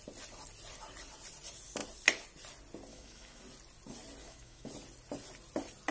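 Wooden spatula stirring and scraping a butter-and-flour roux around a nonstick frying pan, with a faint sizzle of the flour frying in the butter. A single sharp click about two seconds in stands out as the loudest sound.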